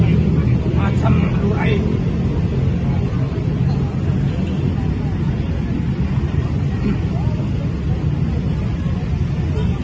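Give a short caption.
Steady low rumble of road traffic and idling vehicles, with indistinct voices mixed in.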